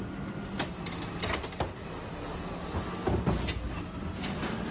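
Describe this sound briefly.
Recycling truck's engine running steadily.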